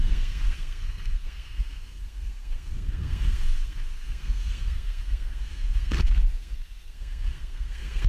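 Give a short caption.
Wind buffeting the microphone in a constant low rumble.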